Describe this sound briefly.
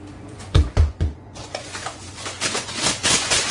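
Hands patting a disc of sablé dough flat on baking parchment.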